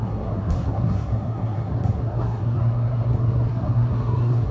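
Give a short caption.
Tram running along its rails: a steady low rumble with scattered faint clicks.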